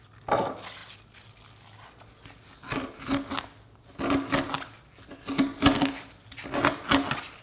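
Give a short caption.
Box cutter blade slashing again and again across a work glove's leather palm.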